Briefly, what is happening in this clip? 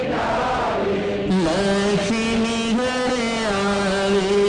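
A man's voice chanting a devotional chant in long held notes that step up and down in pitch.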